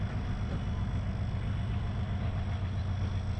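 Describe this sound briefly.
2TE10L twin-section diesel locomotive's two-stroke 10D100 engines running with a steady deep drone as the locomotive pulls slowly away, the sound easing gradually as it recedes.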